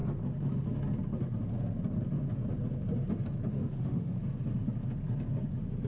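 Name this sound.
tractor engine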